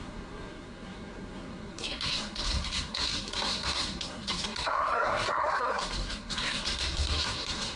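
Doberman's claws tapping and skidding rapidly on a laminate floor as it chases a laser dot, starting about one and a half seconds in, with a few high whining yips from the dog around the middle.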